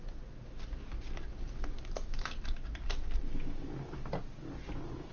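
Trading cards and a plastic wrapper handled in gloved hands: light crinkling and a scatter of small clicks and taps, busiest around the middle.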